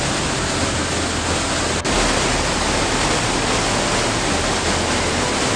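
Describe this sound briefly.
Steady rushing of a cascading mountain stream and waterfalls, an even roar of water. The tone shifts a little at each of several cuts.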